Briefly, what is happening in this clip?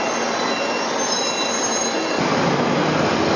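Hong Kong double-decker electric tram running along its street tracks, heard from on board.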